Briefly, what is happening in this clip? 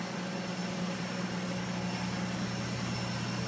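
Steady low mechanical hum over an even hiss, unchanging throughout.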